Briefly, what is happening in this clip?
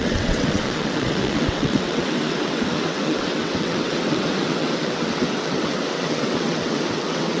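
A small mountain trout stream rushing steadily over a rocky riffle, running high after heavy rain.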